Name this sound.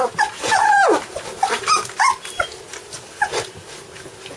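puppy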